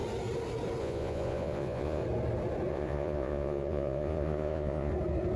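Sydney Metro electric train pulling out of an underground platform and running away down the tunnel, with a steady whine of several tones over a rumble.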